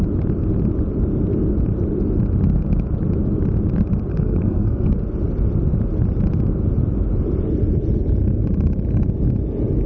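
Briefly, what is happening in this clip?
Steady rumbling wind buffeting on the microphone of a bike-mounted action camera, with the bike riding at speed on a descent.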